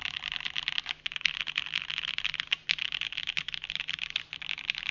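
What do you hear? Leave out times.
Custom 7v mechanical keyboard with lubed and filmed Alpaca V2 linear switches, a polycarbonate plate and GMK keycaps, being typed on in bursts of keystrokes with brief pauses.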